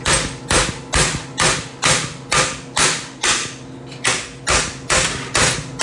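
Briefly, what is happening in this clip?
Hammer blows on a laser-welded stainless steel piece, testing whether the weld holds.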